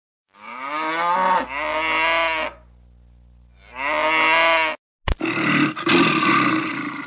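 Carabao (domestic water buffalo) mooing twice, each a long low call that rises in pitch and then holds. From about five seconds in comes a bear's rough, noisy growling in two long bouts.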